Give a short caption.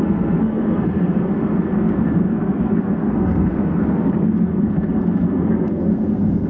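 Steady road and engine noise heard inside a moving taxi's cabin.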